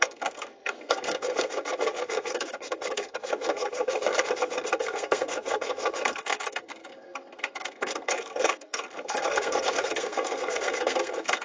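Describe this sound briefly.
Hand tools scraping and rubbing on parts, with scattered clicks and knocks.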